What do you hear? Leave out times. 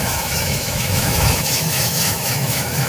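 Tomatoes frying in a wok over a portable gas camping stove, a steady rushing noise with the scrape of a spatula stirring them.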